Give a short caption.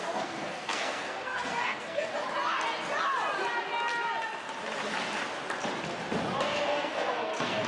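Ice hockey play in a rink.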